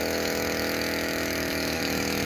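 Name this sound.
sprayer engine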